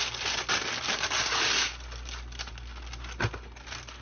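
Wax paper crinkling and rustling as it is handled and pressed into a baking pan, loudest in the first two seconds. A single light knock comes about three and a half seconds in.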